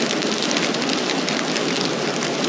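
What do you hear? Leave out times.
Snowstorm: a steady hiss with a dense, fine, irregular patter of falling snow.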